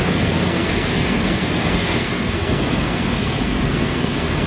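Steady rumble of a road vehicle driving, heard from inside: engine drone and tyre and road noise, with a wet road in the rain.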